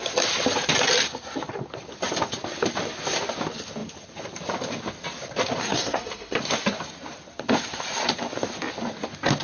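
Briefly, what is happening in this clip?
Cut-off top of a clear plastic bottle handled with gloved hands and pressed onto a round metal tray: irregular crinkles of the plastic, with clicks and taps of plastic against metal.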